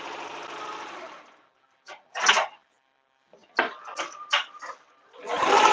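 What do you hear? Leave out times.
Tajima multi-needle embroidery machine stitching at a steady pace.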